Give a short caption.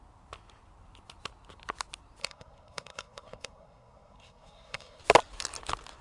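Large Brussels sprout leaves rustling and crackling as they brush against the camera.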